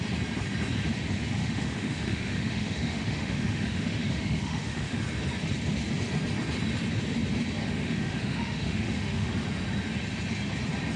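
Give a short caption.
Freight train of tank cars passing close by: a loud, steady rumble of rolling cars with the rapid clicking of steel wheels on the rails.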